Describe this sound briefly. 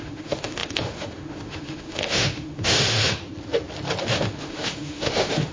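Rope being pulled tight through a fishing magnet's eye to take up the slack in the knot.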